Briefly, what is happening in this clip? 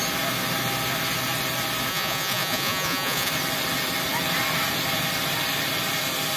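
Multirotor drone with 930 kV brushless motors and 1045 (10-inch) propellers in flight, its motors and props giving a steady whirr with several held tones that stays even throughout.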